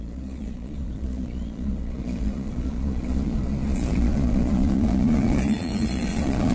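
WDM3D diesel-electric locomotive running light, its ALCO 16-cylinder diesel engine drone growing steadily louder as it approaches and passes close by, with wheel-on-rail noise rising in the second half.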